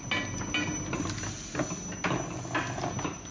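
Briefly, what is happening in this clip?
Chandler & Price platen press running, its rollers and platen clacking and clicking in a repeating cycle.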